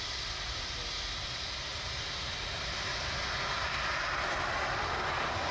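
Diesel locomotive approaching head-on: its engine's low steady rumble and running noise grow steadily louder from about halfway through.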